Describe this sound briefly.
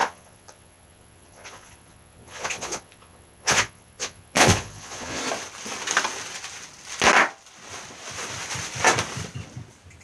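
Plastic bubble-wrap packaging crinkling and rustling as it is handled, in irregular bursts.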